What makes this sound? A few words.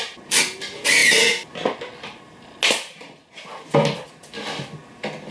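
cordless drill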